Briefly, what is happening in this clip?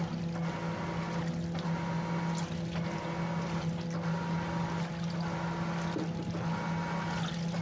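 Top-loading washing machine agitating a tub of sudsy water: a steady motor hum under regular swishes of sloshing water.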